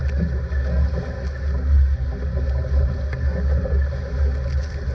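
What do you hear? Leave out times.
Outrigger sailing canoe moving fast through choppy water: water rushing and splashing along the hull, with wind buffeting the microphone in a loud, pulsing low rumble. Now and then there are sharp slaps of waves and spray.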